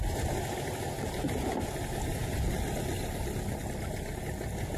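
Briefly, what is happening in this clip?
Small fishing boat's motor running steadily while trolling.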